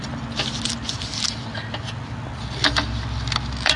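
Light clicks and taps of a rusty metal gas mask canister being handled, with a louder, sharper click near the end as the small lid of the spare-lens compartment is pressed shut.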